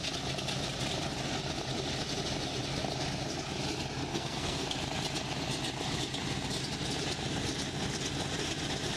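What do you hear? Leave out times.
B-17 bomber's Wright R-1820 nine-cylinder radial engines running at idle during engine start-up, a steady low rumble.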